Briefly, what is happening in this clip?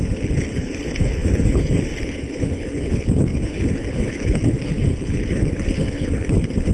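Wind buffeting the microphone: a loud, continuous rushing rumble that swells and eases in gusts.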